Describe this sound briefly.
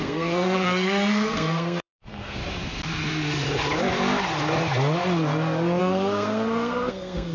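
Rally cars driven flat out on a tarmac stage, engines revving hard and falling back at each gear change and corner, one car after another, with tyre squeal.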